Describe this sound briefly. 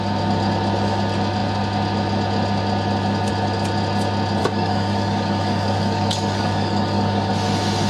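Short hissing blasts of compressed air from a blow gun cleaning a motorcycle flywheel rotor, with a few sharp knocks and some scraping between them.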